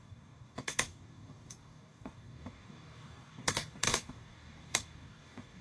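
Irregular sharp clicks and taps, about a dozen, in two small clusters about a second in and about four seconds in.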